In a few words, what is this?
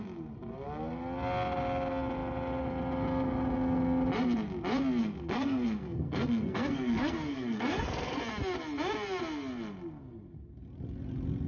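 motorcycle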